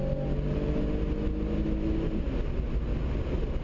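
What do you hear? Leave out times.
Hyundai Genesis Coupe 3.8's V6 engine heard from inside the cabin under hard driving.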